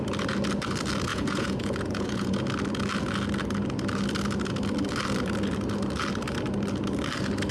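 Quick, irregular plastic clicks of a brand-new Rubik's Cube's layers being turned rapidly by hand to scramble it.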